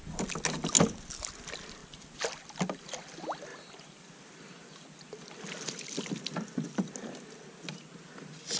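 A hooked Australian bass splashing at the surface beside a kayak, then scattered knocks and rattles as it is scooped into a landing net and lifted aboard.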